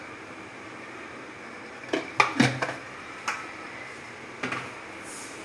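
Metal spoon clinking against a stainless steel mixing bowl while spices are added to soaked sago and potato: a quick run of sharp clinks about one and a half seconds in, then a few single clinks.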